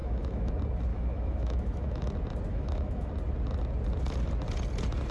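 Iveco Crossway Line bus's Cursor engine and road rumble heard inside the cabin as the bus cruises steadily at speed: a loud, deep, even drone.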